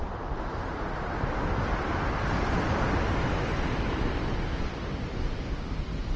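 Sea waves breaking, one swelling to a hissing crash about two and a half seconds in and then washing away, over a steady low rumble of wind on the microphone.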